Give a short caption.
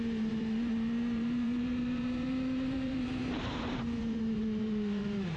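BMW S1000RR's inline-four engine running under way, its pitch rising and falling with the throttle, with a couple of sudden small drops in pitch.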